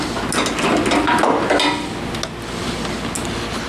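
A wrench and pliers clicking and clinking against a metal bolt and nut while being fitted onto a spring-tension adjuster: several separate light knocks, the loudest about a second in.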